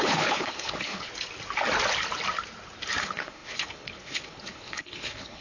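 Water splashing: two big splashes about two seconds apart, followed by smaller splashes and drips.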